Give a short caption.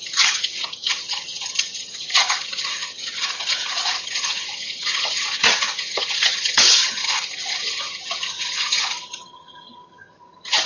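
Thin plastic bag crinkling and rustling as a glass bong is unwrapped from it, with a few sharp clicks.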